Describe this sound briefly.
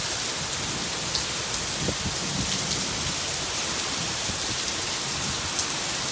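Heavy rain pouring down steadily, a dense even hiss of drops on pavement and grass.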